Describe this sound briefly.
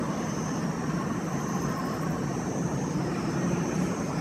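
Steady outdoor background rumble, like distant road traffic, with a faint high chirring that repeats in short pulses.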